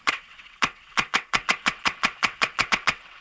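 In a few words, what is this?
paintball marker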